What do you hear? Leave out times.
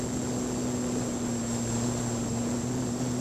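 3DR hexacopter's electric motors and propellers droning steadily, heard from a camera taped to one of its arms.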